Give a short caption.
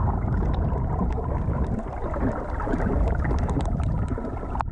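Muffled underwater noise picked up by a submerged camera: a steady low rumble with swishing and gurgling of water moving past the camera, dipping briefly a few times.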